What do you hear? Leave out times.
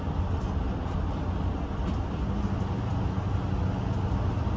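Cab noise of a Ford-chassis bus conversion under way: a steady low engine and road rumble.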